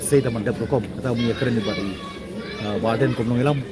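Speech only: a man talking steadily at close range.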